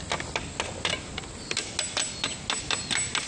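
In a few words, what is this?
tapping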